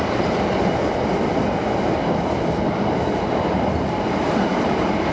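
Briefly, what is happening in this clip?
Freight train wagons rolling past on the rails: a loud, steady rumble of wheels on track.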